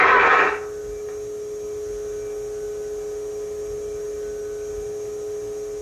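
Studio sound breaks off abruptly about half a second in. A faint, steady electrical hum follows: one held pitch with overtones, running through a blank stretch of the recording.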